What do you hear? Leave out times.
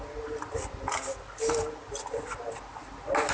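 Shredded cabbage, carrot and scallions being mixed by hand with flour and water into a batter in a plastic container.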